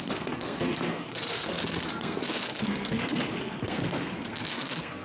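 Aerial fireworks crackling: a dense, continuous rattle of many small pops from crackling stars, with a louder cluster of bangs near the end.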